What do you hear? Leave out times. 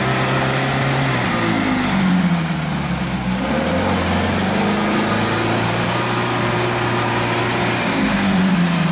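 UAZ-469 engine revving up and down again and again under load as the 4x4 works through deep mud.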